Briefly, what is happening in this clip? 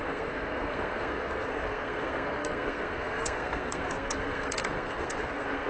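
Egret X electric scooter rolling over gravel.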